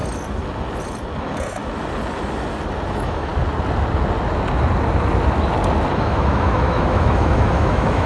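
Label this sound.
bicycle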